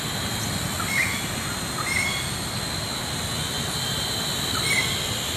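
Small toy quadcopter drone flying with a steady high propeller buzz, with a few short bird chirps about one and a half, two and a half and five seconds in.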